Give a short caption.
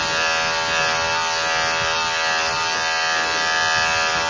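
Wahl professional electric pet clippers running with a steady, even buzz while shaving through a Persian cat's matted coat.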